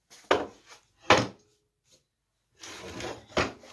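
Small wooden children's rocking chair knocking against a wooden workbench as it is set down and handled: two sharp wooden knocks in the first second and a half, then a stretch of clattering and scraping with more knocks near the end.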